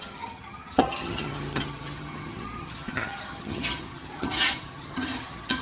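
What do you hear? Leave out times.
Scattered clinks and knocks of a stainless steel colander of cooked crabs being handled, the crab shells shifting against the metal.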